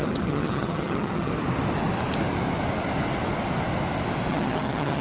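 Steady low rumble of ocean surf mixed with wind on the microphone, with a few faint clicks.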